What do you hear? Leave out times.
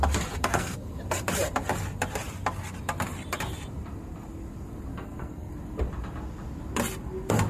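A metal spatula clattering and scraping on a large steel shawarma tray as shaved chicken is chopped and tossed.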